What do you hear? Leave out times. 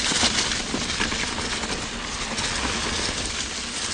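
Mountain bike rolling down a trail over leaves and gravel: steady tyre and trail noise with the continual rattle and clatter of the bike.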